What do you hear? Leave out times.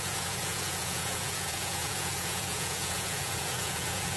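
Coin-operated rice-milling machine running steadily, a constant hum under an even hiss, as brown rice is polished and the white rice pours down its steel chute.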